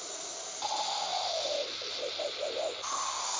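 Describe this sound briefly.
A few light knocks of parts being handled.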